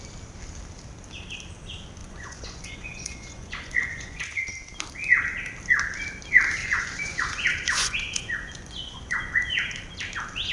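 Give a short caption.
Birds calling.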